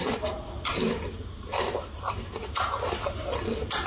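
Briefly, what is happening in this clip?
Gorilla chewing raw red bell pepper.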